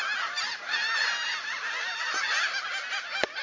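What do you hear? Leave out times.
A flock of laughing gulls calling all at once: a dense, continuous chorus of many overlapping calls.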